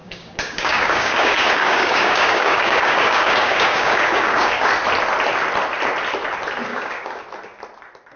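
Audience applauding. The clapping starts about half a second in, thins out near the end and is then cut off abruptly.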